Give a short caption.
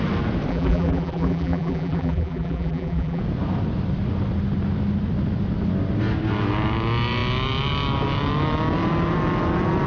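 Four-cylinder race car engine running hard from on board, its pitch climbing and falling as it accelerates and lifts through the corners, with other race cars' engines running close by.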